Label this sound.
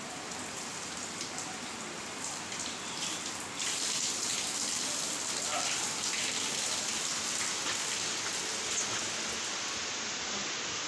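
shower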